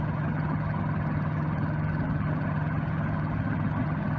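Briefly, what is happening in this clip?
Small engine of a wooden river boat running steadily at an even speed while the boat is under way.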